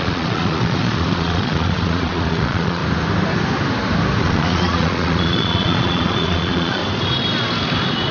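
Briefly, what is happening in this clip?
Steady urban street traffic noise, mostly scooters and motorbikes with auto-rickshaws, under a mix of voices.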